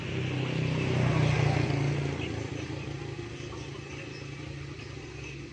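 A vehicle engine going past: a low hum that swells to its loudest about one and a half seconds in, then fades away.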